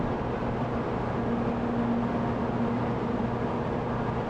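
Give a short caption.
Steady rumble and hiss of Shinkansen trains moving through the station, with a constant low hum underneath.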